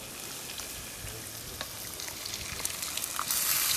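Masala paste frying in oil in a pot, sizzling steadily as tomato purée is poured onto it; the sizzle grows louder about three and a half seconds in.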